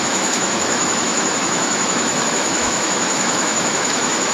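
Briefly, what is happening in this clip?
Steady, even hiss with a thin high-pitched whine running through it; no clicks or knocks stand out.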